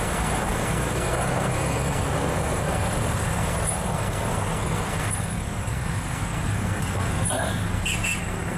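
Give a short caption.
Heavy vehicle engines running steadily at low revs as a medium bus works round a steep uphill hairpin, with motorcycles passing and scattered shouted voices.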